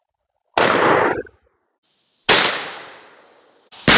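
Three shotgun blasts from a 20-gauge over-and-under shotgun, about a second and a half apart. Each one starts sharply and dies away before being cut off abruptly. The last is the loudest and rings on the longest.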